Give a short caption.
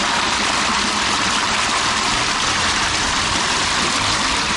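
Spring water gushing steadily from several wall pipes and splashing into a concrete channel, with a low rumble of road traffic underneath.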